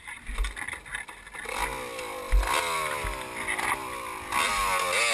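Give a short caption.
Dirt bike engine being ridden over a rough bush trail, its pitch rising and falling again and again as the throttle opens and closes.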